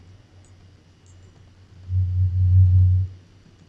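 A steady low hum that swells for about a second, around two seconds in, into a much louder low buzz, then drops back.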